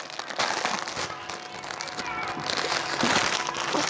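Thin clear plastic packaging crinkling as it is pulled open and lifted off folded clothes, in two spells: a short one about half a second in and a longer one from about two and a half seconds to the end.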